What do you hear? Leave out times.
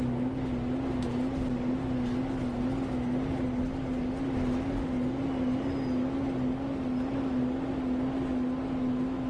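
Volvo B7TL bus engine cooling fan making a loud, weird hoover-like warbling whine, heard from inside the bus over the diesel engine running.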